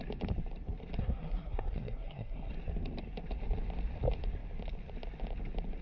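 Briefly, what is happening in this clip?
Mountain bike rolling down a rocky dirt and gravel trail, heard from a helmet-mounted camera: tyres crunching over loose stones with a constant clatter of small knocks and rattles, over a low wind rumble on the microphone. The rattle is typical of the rider's Fox Proframe RS full-face helmet, which rattles heavily on rough ground.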